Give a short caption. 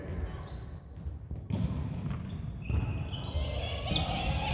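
Futsal ball being kicked and bouncing on a wooden sports-hall floor, repeated thuds throughout, mixed with players' voices calling out and short high squeaks, all echoing in the large hall.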